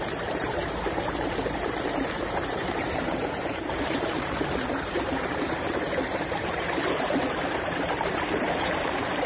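Water of a small irrigation channel flowing steadily, a continuous even rush.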